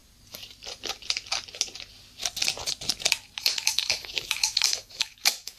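Small brown glass dropper bottle being opened by hand: a rapid, irregular run of sharp crackles and clicks from the cap and its wrapping, growing denser and louder about halfway through.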